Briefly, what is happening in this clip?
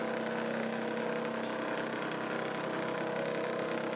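Ryobi battery-powered pump sprayer's motor running steadily while pre-spray is sprayed onto carpet.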